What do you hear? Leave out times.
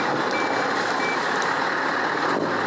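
Scania 5-series V8 trucks driving slowly past at low speed, their engine and running noise growing louder as they come closer.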